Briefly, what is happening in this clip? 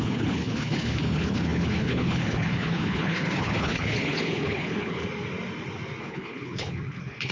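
Road traffic going past close by: vehicle engine noise that swells and fades several times, with a few light clinks of a spoon and knife against a bowl.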